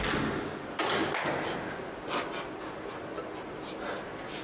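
A door being knocked and pushed open, with four sharp bumps in the first second and a half. A steady rustling noise follows as a person crawls out across the carpeted floor.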